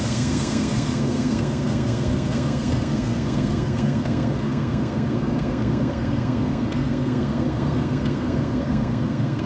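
Kitchen exhaust hood fan running with a steady low drone. In the first second or so, water poured from a saucepan into the hot stockpot of browned pork and vegetables hisses and splashes.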